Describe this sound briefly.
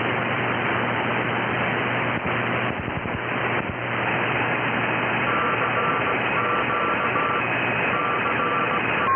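Elecraft K3S shortwave receiver on the 40-metre amateur band: wideband band-noise hiss with faint Morse code (CW) signals beeping on and off.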